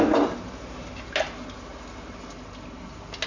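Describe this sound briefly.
Kitchenware handling: a plastic measuring jug with a metal spoon in it being picked up and moved about by a cast-iron Dutch oven, giving about four short knocks and clinks with quiet between them.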